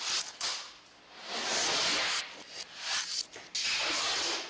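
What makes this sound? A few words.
adhesive tape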